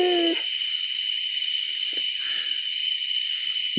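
A single short, steady hoot-like call at the very start, over a continuous high chirring of crickets or other night insects.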